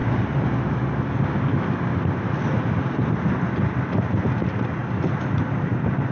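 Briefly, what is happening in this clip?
Car driving on city streets: steady engine and road rumble.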